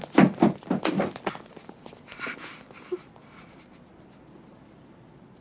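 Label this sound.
footsteps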